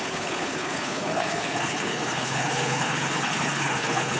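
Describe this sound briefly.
New Holland T6.180 tractor engine running steadily while pulling a mounted reversible plough.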